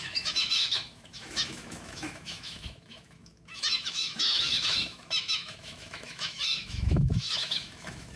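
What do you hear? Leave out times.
A group of zebra finches calling almost constantly while bathing, fluttering their wings and splashing in a small pet water fountain.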